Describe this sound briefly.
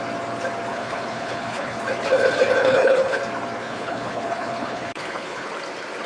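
Steady sound of running water and circulation in an aquarium room.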